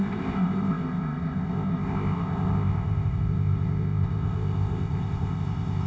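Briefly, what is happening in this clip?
Ducati Multistrada motorcycle engine under way on a winding road.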